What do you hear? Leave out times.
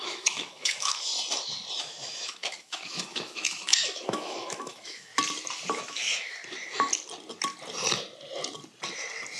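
Mukbang eating sounds: slurping and chewing of rice soaked in fish-stew broth, with many short clinks of metal spoons and chopsticks against stainless steel bowls.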